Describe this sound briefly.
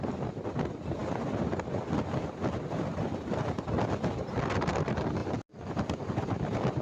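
Steady rush of wind buffeting the microphone at a moving bus's window, mixed with the bus's road and engine noise.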